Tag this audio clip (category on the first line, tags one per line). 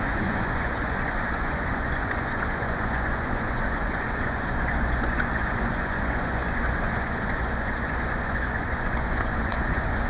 Soundscapes > Nature
nature
phenological-recording